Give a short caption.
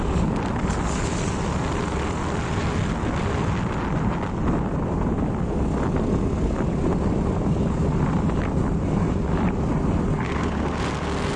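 Wind rushing over the microphone of a moving motor scooter, over the steady hum of its engine and road noise.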